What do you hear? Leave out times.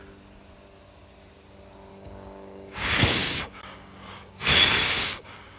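Heavy, loud breathing close to the microphone.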